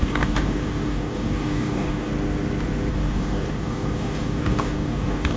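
Computer keyboard keystrokes: a couple of clicks just after the start, then a short run of clicks near the end, as a word is typed. A steady low hum runs underneath.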